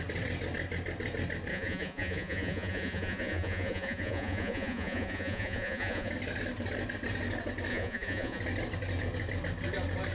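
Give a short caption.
A 355 small-block Chevy V8 with a Comp Cams Thumpr camshaft, breathing through dual 2.5-inch exhausts with Flowmaster mufflers, running at a steady idle in a 1947 Chevrolet Aerosedan. The Thumpr cam is built to give a lumpy, thumping idle.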